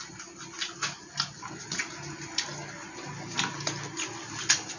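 Close-up eating sounds from a person eating bakso soup: wet chewing and mouth smacks, with many scattered sharp clicks.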